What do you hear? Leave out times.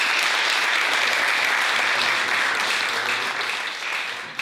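A small audience applauding, steady and loud.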